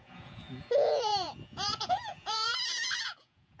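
A baby laughing in several high-pitched, rising-and-falling bursts, then a short pause.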